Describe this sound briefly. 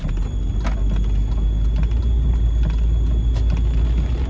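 Heavy rain hitting a moving car's roof and windshield, over the steady low rumble of the car and tyres on the wet road, heard from inside the cabin.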